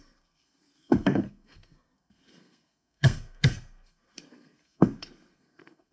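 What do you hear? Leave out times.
Brass hammer striking a pin punch to drive a roll pin through the clutch detent cam and shaft of a Bridgeport 6F power feed.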